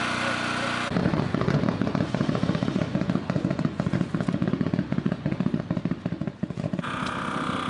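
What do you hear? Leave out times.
A portable generator's small engine running with a steady drone.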